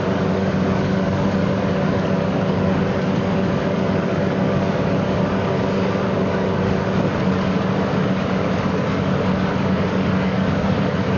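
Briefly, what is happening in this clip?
LOVOL RG108 combine harvester running steadily as it cuts and threshes rice, a loud, even machine hum with several constant tones.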